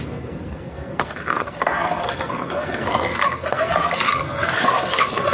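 Steel ladle stirring milk in a wide aluminium pot, scraping against the metal, with a single knock about a second in. The stirring gets louder and steadier about one and a half seconds in.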